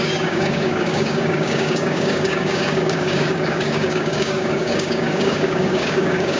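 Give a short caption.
Two-roll rubber mill running steadily: a geared drive turns the steel rollers with a constant mechanical hum and many small clicks while silicone rubber compound is milled into a sheet.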